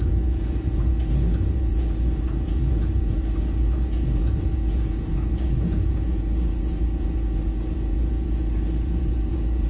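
Haas SL-20 CNC lathe standing idle under power: a steady machine hum with a constant mid-pitched tone, and faint light ticks now and then.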